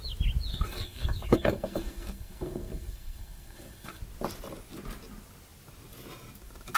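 Cut wooden boards being laid out and pushed together into a box frame on a plywood workbench: scattered light wooden knocks and scrapes, with one sharper click near the end.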